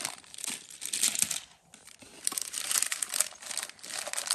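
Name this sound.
plastic bag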